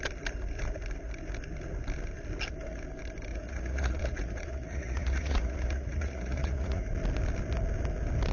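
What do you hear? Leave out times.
Mountain bike riding along a dirt forest trail, heard from the rider's own camera.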